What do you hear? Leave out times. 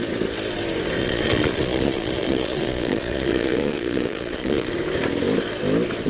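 Dirt bike engine under load, revving up and dropping back again and again in short throttle bursts as the bike is worked over loose rock.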